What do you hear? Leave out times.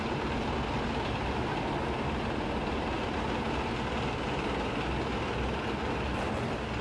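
A fire engine runs amid steady street traffic noise.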